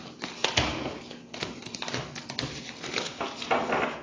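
A deck of tarot cards being shuffled by hand: soft, irregular flicks and rustles of card against card.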